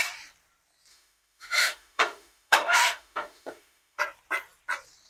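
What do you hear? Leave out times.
Spatula scraping and chopping on the steel cooktop of a Blackstone griddle, scrambling eggs.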